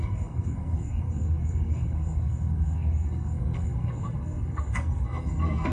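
Insect chirping at a steady, even rhythm of about two to three high pulses a second over a low steady hum, with a couple of sharp clicks near the end.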